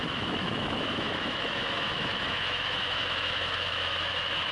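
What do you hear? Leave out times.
Scania truck tractor unit's diesel engine running as it drives past.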